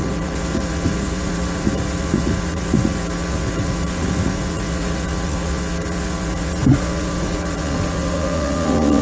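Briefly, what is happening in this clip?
Steady electrical mains hum with a few soft knocks and bumps.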